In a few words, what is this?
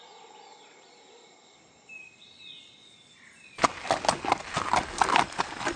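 horse hooves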